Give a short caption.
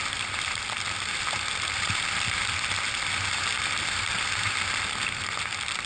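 Steady hiss of a ride down a ski run through fresh powder snow, with a few faint clicks along the way.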